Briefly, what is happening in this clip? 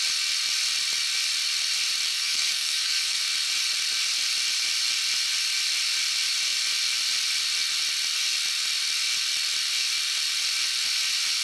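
Mill spindle at 750 RPM driving a 0.343-inch twist drill through 303 stainless steel: a steady high hiss with a faint whine.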